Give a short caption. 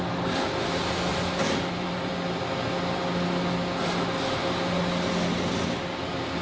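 Makino MAG3.EX five-axis horizontal machining centre with a 174 hp spindle running a cut: a loud, steady machine hum and spindle tone.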